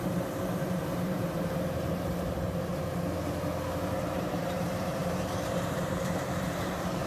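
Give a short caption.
Kubota DC-105X rice combine harvester running steadily under load, cutting and threshing rice: an even engine rumble with a steady whine held throughout.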